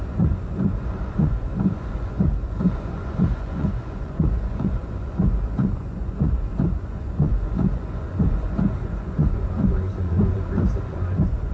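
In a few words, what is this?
thumping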